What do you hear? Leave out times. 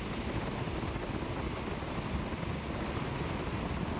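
Wind rushing over the microphone with road noise while riding a Segway GT1 electric scooter at speed.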